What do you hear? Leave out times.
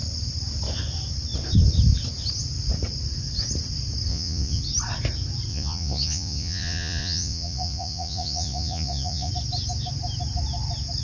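Steady high-pitched chorus of insects such as crickets.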